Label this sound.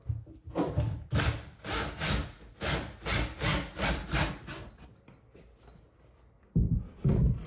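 drill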